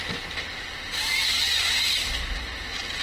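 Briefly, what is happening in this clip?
Timberjack 1470D harvester head processing a spruce stem.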